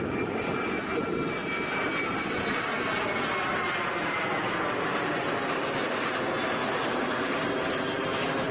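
Boeing 737 jet airliner climbing out low overhead just after take-off, its two turbofan engines at take-off power. It makes a loud, steady roar with a high whine that slides slowly down in pitch as the aircraft passes, then a sweeping, phasing rush as it moves away overhead.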